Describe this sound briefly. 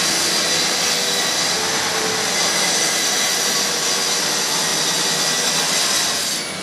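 Festool plunge-cut track saw running along its guide rail, cutting through a wooden tabletop panel, with its dust extractor running.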